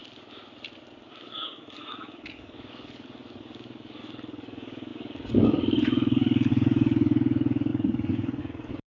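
A motor vehicle's engine starts up loud about five seconds in with a short rise in pitch. It runs steadily for about three seconds, then fades and cuts off. Before it there is only faint background sound.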